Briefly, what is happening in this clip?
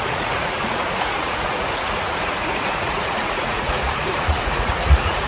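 Shallow stream running over limestone pebbles and rocks, a steady rushing and gurgling.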